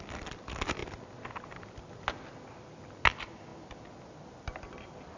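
Gloved hands handling a roll of plumber's thread-seal tape: faint rustling and small clicks, with a sharper click about three seconds in.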